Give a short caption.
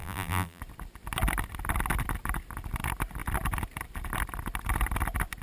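Mountain bike rolling fast over rough dirt singletrack: frequent irregular rattles and knocks from the bike and the camera mount, over wind buffeting the camera's microphone.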